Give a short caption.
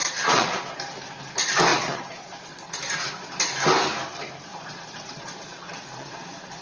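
Steel spoon scraping and knocking against the sides of an aluminium pressure cooker as a thick, wet potato-and-aubergine curry is stirred.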